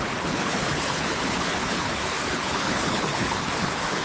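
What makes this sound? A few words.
water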